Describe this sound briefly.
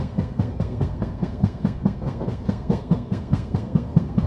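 LHB passenger coach wheels running on the track, with a regular, repeating thump from a flat spot worn into a wheel tread, heard from the coach's open doorway.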